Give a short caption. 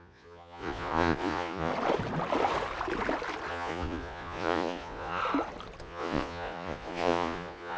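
Water splashing and sloshing around a capsized kayak in a current.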